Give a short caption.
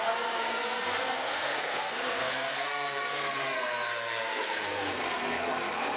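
Several Grand Prix racing motorcycles passing one after another on the straight. Their engines overlap loudly, and the pitch rises and falls as each bike goes by.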